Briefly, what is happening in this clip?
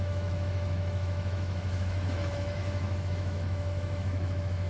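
A high-reach demolition excavator and a dust-suppression cannon running: a steady deep engine drone with a constant whine above it, dipping briefly now and then.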